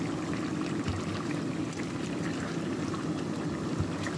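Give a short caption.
Pork pieces frying in hot lard: a steady sizzle and bubbling with many small crackles. The water has cooked off and the pork is starting to brown.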